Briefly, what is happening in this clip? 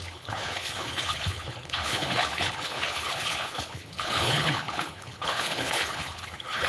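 Open-water swimming.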